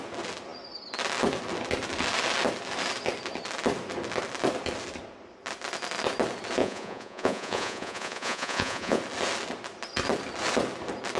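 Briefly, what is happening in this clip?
Aerial fireworks launching and bursting.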